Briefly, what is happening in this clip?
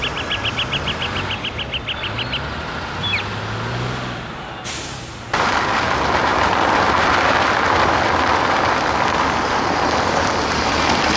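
Outdoor ambience.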